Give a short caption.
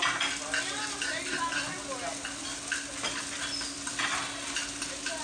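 Food sizzling on a diner's flat-top grill, with short clicks and clatter of utensils and plates over a steady hum.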